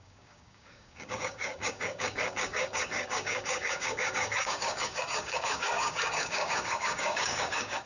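Rapid rhythmic metal-on-metal rasping, about five strokes a second, from hand work on a Corvair shift linkage held in a vise, fitting its new bronze bushing. It starts about a second in.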